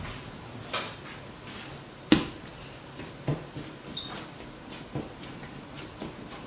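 Sparse soft knocks and taps of hands and bread dough on a bamboo cutting board, with one sharper knock about two seconds in.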